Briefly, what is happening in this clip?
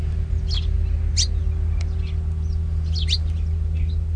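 House sparrows chirping.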